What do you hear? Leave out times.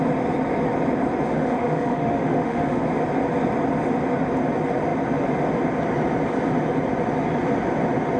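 Airbus A320 cabin noise: the steady drone of the jet engines and airflow heard inside the cabin, with a few steady humming tones under the rush.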